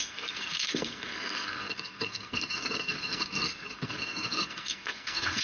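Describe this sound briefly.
Scattered scraping and clicking of tools and materials being handled on a workbench.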